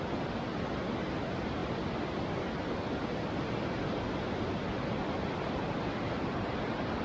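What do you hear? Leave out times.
A steady, even rushing hiss with no distinct events.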